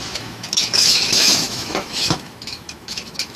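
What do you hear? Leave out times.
Aviation tin snips cutting thin sheet-metal strips: a steady run of sharp metallic snips and clicks.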